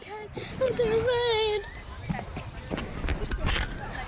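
A girl's voice close to the microphone, with one drawn-out, wavering high call about a second in and shorter vocal sounds around it. Low rumbles and knocks near the end.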